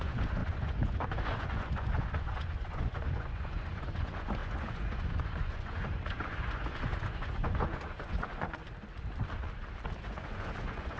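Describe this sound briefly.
Mountain bike descending a rough downhill dirt trail: heavy wind rumble on the microphone over the tyre noise and the clatter of the bike over bumps and roots.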